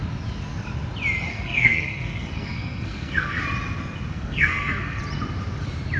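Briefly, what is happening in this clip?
Repeated short, high-pitched animal calls, each falling in pitch, come irregularly over a steady low hum.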